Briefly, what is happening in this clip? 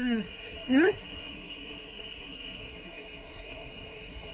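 Crickets chirping steadily at night.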